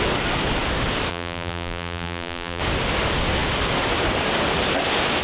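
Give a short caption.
Surf breaking against the pier pilings, mixed with wind buffeting the microphone: a steady, unbroken rushing noise.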